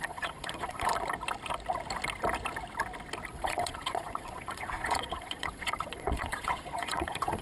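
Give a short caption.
A kayak being paddled: water splashing and lapping against the hull, with irregular short splashes. Several hard knocks stand out.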